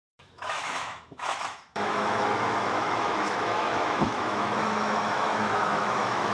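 Shark upright vacuum cleaner running: two short bursts about half a second in, then a steady run of about five seconds that cuts off suddenly near the end.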